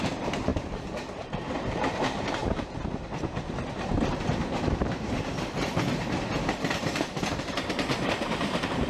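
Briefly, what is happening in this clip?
Mumbai suburban EMU local trains running at speed side by side, heard from on board. A dense, steady rush of running noise with rapid clattering of wheels over rail joints.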